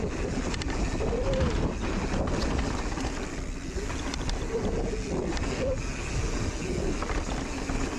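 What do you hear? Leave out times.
Mountain bike descending a dirt downhill trail: wind rushing over the camera microphone, over steady tyre noise on dirt and gravel. Scattered clicks and rattles come from the bike over the bumps.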